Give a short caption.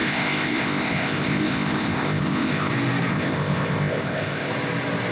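Propeller airliner's engines running on the ground.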